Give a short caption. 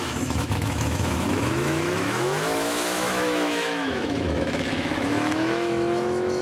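Drag-racing car engine, loud throughout.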